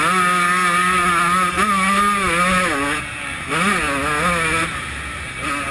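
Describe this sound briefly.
125cc two-stroke motocross bike engine revving hard under race throttle, its pitch climbing and dropping several times as the rider shifts and rolls off.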